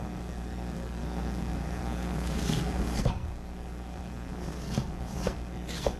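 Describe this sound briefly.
Hollowed pumpkin halves being handled on a wooden cutting board.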